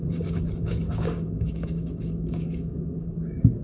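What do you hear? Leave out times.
Fork scraping and tapping on a paper plate while fried eggs are cut and eaten, with a few sharp knocks.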